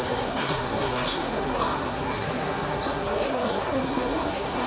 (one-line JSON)
{"title": "Rue Proudhon, Saint-Denis, France - Pallissade and wind in a very little street-YC", "date": "2020-04-12 21:34:00", "description": "Le long de palissade de chantier, du vent les agite, a St Denis durant le confinement", "latitude": "48.91", "longitude": "2.36", "altitude": "39", "timezone": "Europe/Paris"}